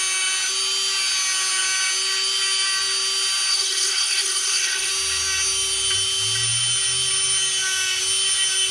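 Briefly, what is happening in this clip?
Dremel rotary tool running at a steady pitch, its 1/8-inch cone-shaped Saburrtooth eye cutter bit grinding into poplar to cut a tighter crease around a carved eyelid.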